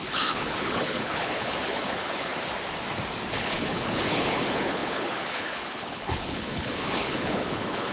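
Sea waves washing and breaking, with wind noise on the microphone and the surf swelling twice. Two short, falling high chirps about a second apart come near the start, and a brief low thump comes about six seconds in.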